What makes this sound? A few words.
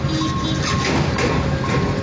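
train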